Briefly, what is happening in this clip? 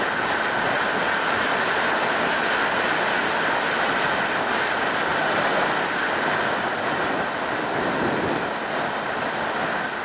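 Wind rushing over the microphone of a sport motorcycle at motorway speed: a steady rush of air.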